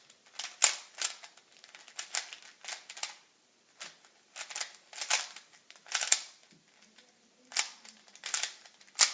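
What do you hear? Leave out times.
A plastic Rubik's Cube's layers being turned rapidly by hand: bursts of quick clacking and clicking broken by short pauses.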